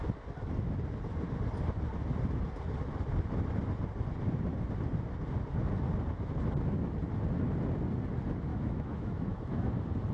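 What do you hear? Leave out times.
Steady rumble of a passenger express train running on the rails, heard from aboard a coach.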